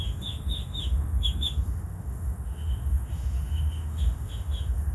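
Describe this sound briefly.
Ducklings peeping in long runs of rapid, high-pitched peeps, with a few short breaks, over a steady low background rumble.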